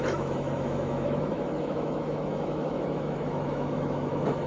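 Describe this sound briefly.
JCB 3DX backhoe loader's diesel engine running steadily while the backhoe digs.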